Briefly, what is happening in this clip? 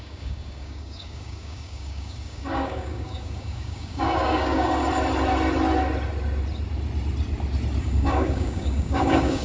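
A diesel freight locomotive's multi-chime air horn sounds a series of blasts.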